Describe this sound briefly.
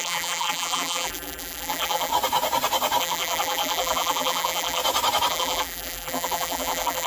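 Medium steel-nib fountain pen writing on dot-grid paper: a faint scratching of the nib, first in short separate strokes.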